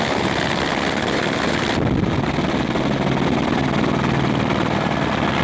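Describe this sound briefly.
Steady helicopter noise heard from inside the cabin with the door open: a low rotor and engine drone under rushing air.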